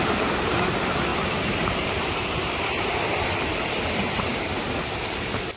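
Mountain stream rushing over rocks in small cascades: a steady wash of water noise that cuts off suddenly just before the end.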